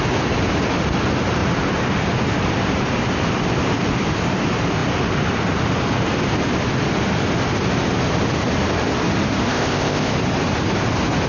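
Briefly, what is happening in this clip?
River rapids rushing over boulders.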